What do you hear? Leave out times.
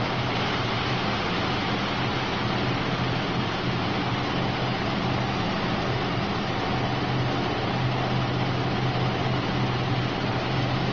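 Linear vibrating screen running: a steady low motor hum with an even rattling hiss from cashew pieces shaking across the wire mesh deck.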